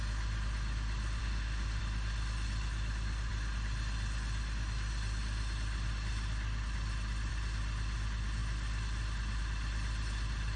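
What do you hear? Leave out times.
Heavy diesel engine running steadily with a deep, unchanging drone.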